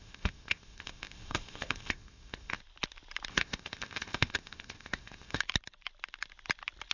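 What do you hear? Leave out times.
Rain striking close to the microphone.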